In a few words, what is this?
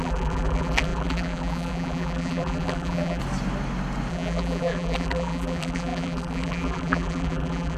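fire engine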